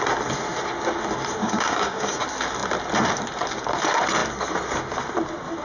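Plastic clips of an Acer laptop's hinge cover clicking and cracking as the cover is pried loose by hand. The clicks are scattered, with a louder cluster about three and a half seconds in.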